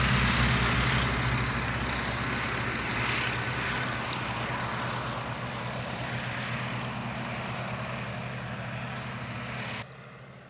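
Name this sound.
aircraft engine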